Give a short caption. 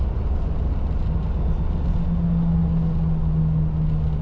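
Bus running on the road, a steady low engine and road rumble.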